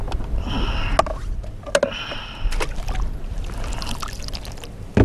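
Water splashing and trickling as a plastic fish-measuring board is dipped and rinsed over the side of a kayak, with a few sharp knocks in between.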